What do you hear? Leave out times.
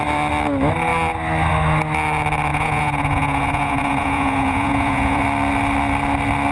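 Honda Twister 250's single-cylinder four-stroke engine running hard at high revs on track, over heavy wind rush on the microphone.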